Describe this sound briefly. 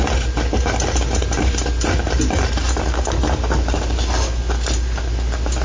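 Wooden spoon stirring and scraping thickening creamed corn in a stainless steel saucepan.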